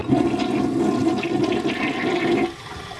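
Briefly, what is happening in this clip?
Household toilet flushing.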